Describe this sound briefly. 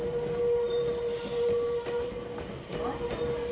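Electric train running slowly through a station: a steady whine with wheel clicks and rumble over the rails.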